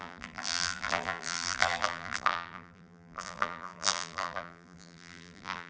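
Hand ratchet with a 9/16 socket clicking in quick runs as the nuts holding the motorcycle's air cleaner backing plate are spun off. The clicking stops about four seconds in, followed by a brief soft handling sound.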